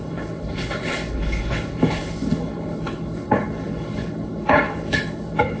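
Light clicks and taps of a metal palette knife being handled and set down among paint cups, with a soft rustle first; about six taps, the sharpest a little past the middle.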